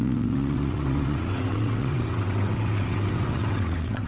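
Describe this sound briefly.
Polaris Sportsman 700 Twin ATV's twin-cylinder engine running at a steady low speed.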